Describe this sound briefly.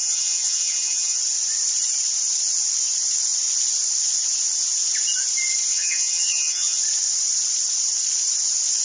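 A steady, high-pitched insect chorus that does not let up.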